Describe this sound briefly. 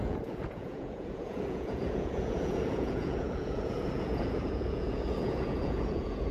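New York City subway train pulling into an underground station, with a steady rumble of wheels on rail. An electric whine falls slowly in pitch as the train brakes.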